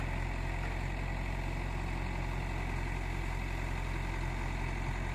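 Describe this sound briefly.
JCB 3DX backhoe loader's diesel engine running steadily while the backhoe digs.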